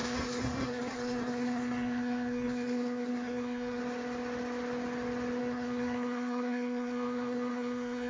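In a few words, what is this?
chairlift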